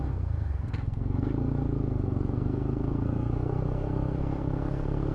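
Honda CB150X's single-cylinder engine running as the motorcycle is ridden, its note drifting up and down a little. A few short clicks sound about half a second in.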